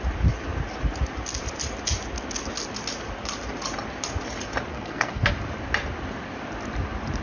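Crisp golgappa (pani puri) shells being cracked open and crunched in quick eating: runs of sharp crackles and clicks, thickest in the middle, with a few low thumps over a steady hiss.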